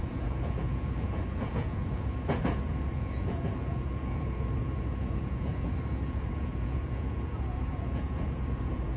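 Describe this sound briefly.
Yokohama Municipal Subway Blue Line 3000A-series train running, heard from inside the cab.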